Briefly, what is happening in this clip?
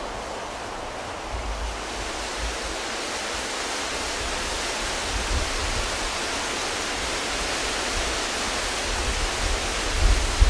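Hurricane wind blowing through palm trees, gusting against the microphone in low rumbles.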